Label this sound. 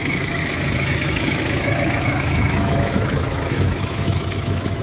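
car engine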